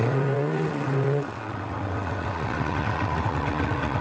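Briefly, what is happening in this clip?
Polaris snowmobile's two-stroke engine running just after being started, idling and revved up and down.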